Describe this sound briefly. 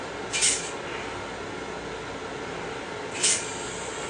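Steady rumble of an M7 railcar with two brief hisses.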